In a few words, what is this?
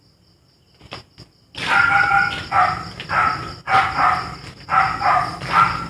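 dog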